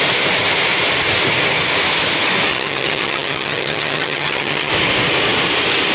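Crushed stone sliding and pouring off the steel bed of a tipped tractor trailer, a steady, unbroken rushing hiss.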